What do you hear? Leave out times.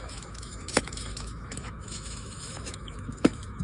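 Thin ice cracking under a French bulldog's steps as it walks across it: a scatter of sharp clicks and pings.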